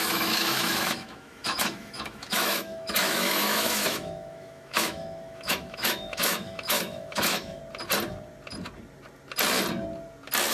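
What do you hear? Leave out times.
Cordless ratchet running the transmission jack to raise a fuel tank, its motor whining in on-off bursts: two longer runs.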